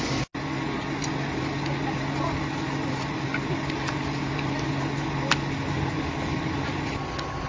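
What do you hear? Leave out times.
Steady mechanical hum of a running kitchen appliance's motor with a faint high whine.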